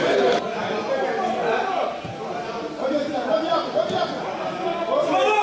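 Several people talking and calling out at once, a jumble of overlapping voices around a football pitch during play.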